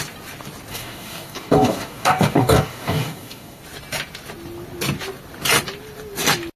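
Irregular knocks and clatter, with a bunched series of strikes about two seconds in, and some rubbing, as of objects being handled and set down.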